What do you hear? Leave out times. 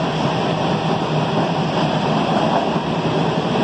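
CSX freight train's cars rolling past below, a steady rumble of steel wheels on rail.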